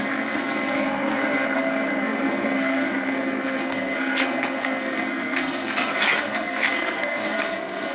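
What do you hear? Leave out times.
A steady motor hum under a noisy background of voices.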